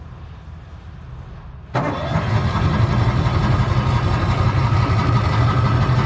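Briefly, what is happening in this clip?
Denyo ACX140GSS soundproofed engine-driven welder started on its key switch.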